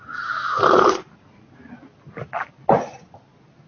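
A single breathy noise from a person, about a second long and loudest near its end, followed by a few faint clicks.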